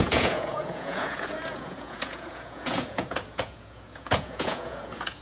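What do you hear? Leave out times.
Skateboard knocking and clacking on a backyard ramp, a few sharp knocks spread out, with people whooping and shouting without words.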